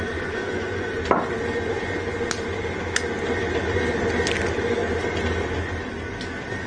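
Electric stand mixer running steadily with its flat beater, mixing the dry dough ingredients with mashed potato: an even motor hum. Over it come a few short, sharp taps and cracks as an egg is broken against a glass bowl, most of them in the middle of the stretch.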